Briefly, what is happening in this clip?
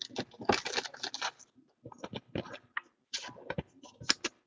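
Trading cards being handled: scattered light clicks and short rustles of card stock and plastic, in three brief flurries with pauses between.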